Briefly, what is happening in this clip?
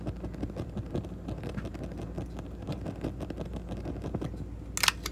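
Scattered light clicks and handling taps on the workbench while heat-shrink tubing is heated.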